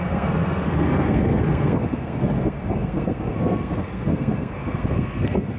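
Antonov An-225 Mriya's six turbofan engines running as the aircraft taxis: a rough, fluctuating rumble with a faint steady whine above it.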